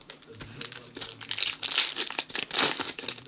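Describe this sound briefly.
Foil wrappers of Panini Contenders football card packs crinkling and tearing as the packs are ripped open and the cards pulled out by hand, in irregular bursts.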